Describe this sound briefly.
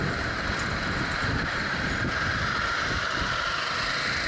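Motorcycle engine running while riding through town traffic, with wind buffeting the microphone.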